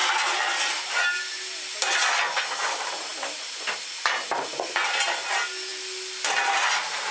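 A coal shovel scraping into coal in a steam locomotive's cab as the fireman fires the engine, four scrapes about two seconds apart, over a steady hiss of steam.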